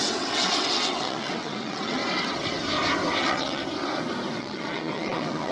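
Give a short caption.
Radio-controlled L-39 Albatros model jet flying overhead.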